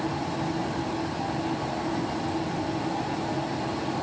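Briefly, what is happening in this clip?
Vertical lathe running, its table turning a submersible pump casing as it is machined: a steady mechanical drone with a constant hum.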